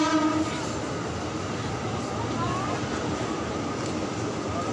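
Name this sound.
horn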